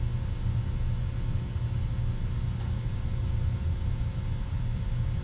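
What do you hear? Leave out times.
Steady low electrical hum, like mains hum from the recording setup, with faint steady high tones above it; no other sound stands out.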